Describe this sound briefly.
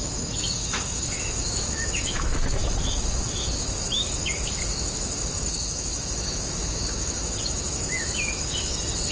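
Steady high-pitched insect chirring with an even pulse.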